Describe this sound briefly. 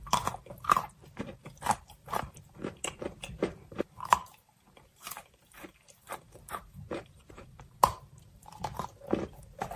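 Close-miked chewing and crunching of wet, pasty chalk: a dense run of crisp crunches and clicks from the teeth.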